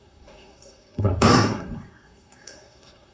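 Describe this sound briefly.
Chopped vegetables tipped from a plastic bowl into a glass bowl.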